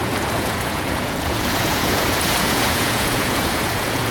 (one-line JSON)
{"title": "淡水區崁頂里, New Taipei City - at the seaside", "date": "2016-04-05 17:25:00", "description": "at the seaside, Sound waves, Aircraft flying through\nZoom H2n MS+XY", "latitude": "25.21", "longitude": "121.43", "altitude": "31", "timezone": "Asia/Taipei"}